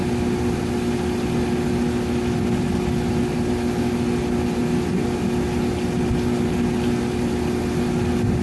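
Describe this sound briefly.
A steady low mechanical hum holding two tones, over a rumbling low noise, with a few faint low thumps.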